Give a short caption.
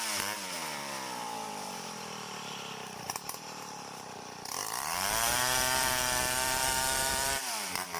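Stihl 070 two-stroke chainsaw freehand-milling a log into boards.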